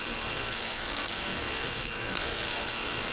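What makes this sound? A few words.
computer mouse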